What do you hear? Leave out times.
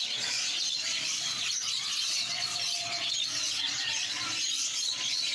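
Dense, continuous high twittering of many caged finches and other small cage birds chirping at once.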